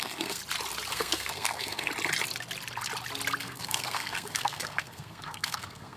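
A thin stream of water trickles into a metal bowl while hands rub and rinse pieces of raw fish, with small splashes and sloshing throughout.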